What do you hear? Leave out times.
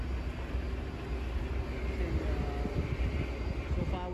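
Twin Suzuki outboard motors running steadily under way at trolling speed, with the rush of the wake behind the boat.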